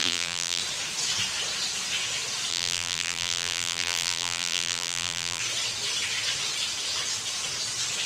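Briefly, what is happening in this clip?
A steady crackling hiss, with small scattered snaps as the heads are pinched off fresh flowers over a steel colander.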